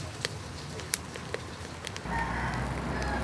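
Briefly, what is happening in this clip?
Clams and egg sizzling in their shells over a charcoal grill, with the coals crackling in scattered ticks.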